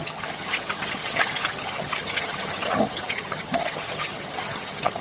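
A pair of bullocks pulls a wooden plough through a flooded rice paddy, puddling it: repeated squelches and splashes of hooves and plough in wet mud. There are short grunting calls about two and a half seconds in and again near the end, the last being the loudest.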